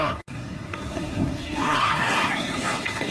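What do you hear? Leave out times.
Two short calls from an animal, each a stack of tones that bends upward.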